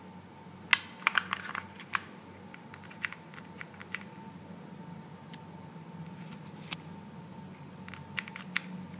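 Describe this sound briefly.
Small sharp clicks and knocks from a KWA/Umarex USP Compact gas-blowback airsoft pistol being handled.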